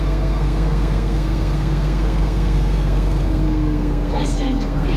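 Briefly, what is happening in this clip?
Volvo B5LH hybrid double-decker bus running on the move, heard from inside the lower deck.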